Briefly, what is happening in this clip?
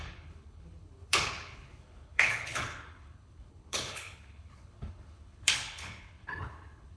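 Wooden banister being knocked apart.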